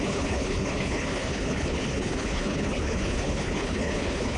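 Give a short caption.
Muddy floodwater pouring heavily over a reservoir's concrete spillway and crashing into the churning pool below, a steady rush of falling water. The reservoir is full and overflowing hard in flood.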